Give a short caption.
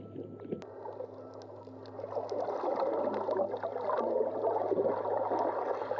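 Underwater sound picked up by a submerged camera as snorkelers dive.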